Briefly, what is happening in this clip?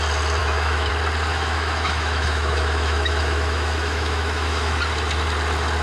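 John Deere 7920 tractor's six-cylinder diesel engine running steadily while it pulls a Horsch Joker disc cultivator through the soil, growing louder as the tractor comes closer.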